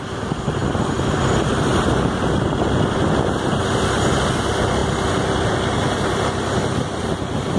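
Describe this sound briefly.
Wind buffeting the microphone over the wash of the sea around a small fishing boat, with a faint steady hum underneath.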